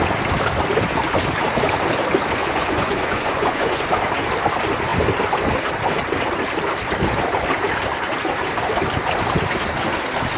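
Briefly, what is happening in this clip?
Water rushing and lapping along the hull of a wooden sailing dinghy moving under sail, a steady wash with no engine.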